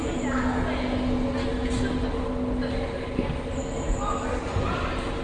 taormina cableway - mazzaro station
this cableway connects taormina with mazzaro bay. max 8 persons per cabin. people awaiting lift to taormina.
Taormina ME, Italy, November 2009